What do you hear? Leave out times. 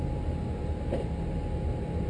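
Sea Ray 330 Sundancer cruiser's engines running at slow speed, a steady low rumble with a faint constant hum above it.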